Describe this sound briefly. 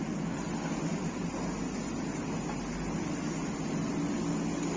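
JCB backhoe loader's diesel engine running steadily while its backhoe arm digs.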